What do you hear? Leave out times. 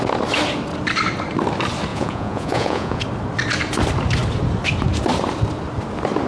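Tennis rally on a hard court: racket strikes on the ball trading back and forth.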